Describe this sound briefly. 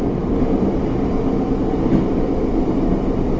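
Interior running noise of a JR Hokkaido 733 series 1000-subseries electric multiple unit under way.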